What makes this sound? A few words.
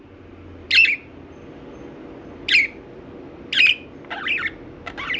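budgie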